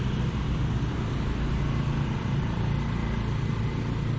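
Road traffic: vehicle engines running steadily close by, a continuous low rumble with no pauses.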